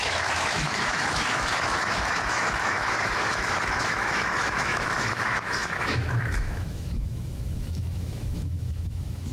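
Audience applauding, dying away about six and a half seconds in.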